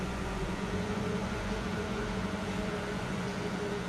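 Volvo L45G wheel loader's diesel engine running steadily at low revs, an even drone with no revving, under a steady hiss.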